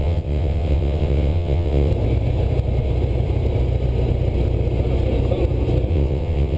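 Cessna 172's piston engine and propeller running with a steady drone, heard inside the cabin as the aircraft rolls along the runway.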